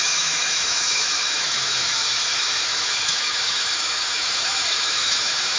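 Southern Railway 630, a 2-8-0 steam locomotive standing still, giving off a steady hiss of escaping steam.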